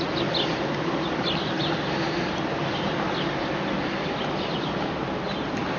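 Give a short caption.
Steady rush of flowing water.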